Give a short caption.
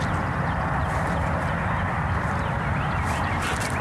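Steady outdoor background noise with faint high chirps, like distant birds.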